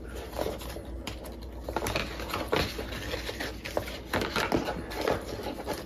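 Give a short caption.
Paper and cardboard packaging rustling and crinkling as a coiled laptop charging cable is worked free of its paper wrap. Irregular small clicks and taps run through it.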